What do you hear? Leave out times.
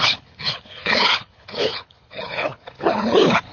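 Carolina dog growling and barking in play, in quick repeated bursts that come in several spells with short pauses between them.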